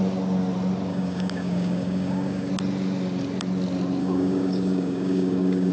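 A motor or engine running at a steady even hum, with a few short sharp clicks about one and a half, two and a half and three and a half seconds in.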